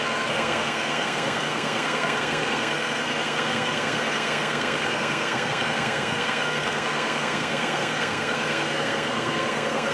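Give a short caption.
Steady drone of an idling engine or motor-driven machine, holding an even pitch and level throughout.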